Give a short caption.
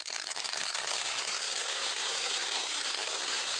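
'World's Strongest Fountain' ground firework fountain spraying sparks.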